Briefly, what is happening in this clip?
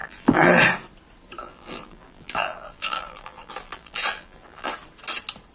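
Close-up eating sounds of a man eating chicken curry and rice with his fingers: wet lip smacks, chewing and small clicks scattered through.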